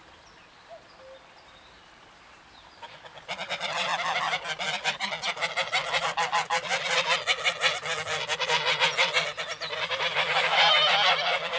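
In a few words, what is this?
waterfowl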